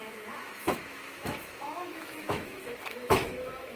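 Four sharp knocks or clacks about a second apart, the last the loudest, over faint background voices.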